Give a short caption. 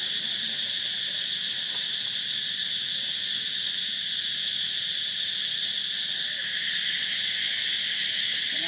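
Insects buzzing steadily in a high, continuous drone.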